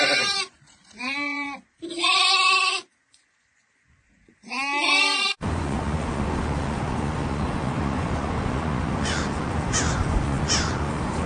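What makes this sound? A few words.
goat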